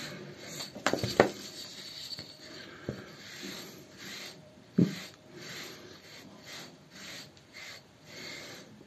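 Repeated rubbing strokes of a small handheld wooden grooming brush drawn through a full beard, about two strokes a second. There are a few sharp clicks about half a second in and another near the middle.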